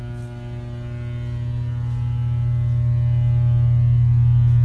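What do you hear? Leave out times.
A steady low hum with many even overtones.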